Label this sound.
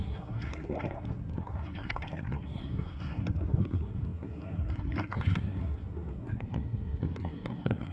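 wading footsteps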